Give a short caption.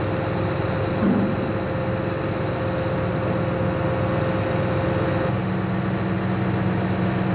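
Heavy mobile crane's diesel engine running at a steady speed, its tone shifting abruptly a few times.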